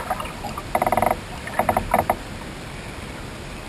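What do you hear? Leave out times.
Water lapping and slapping against a sit-on-top kayak hull as it drifts: irregular short splashes and the odd knock over a steady quiet hiss.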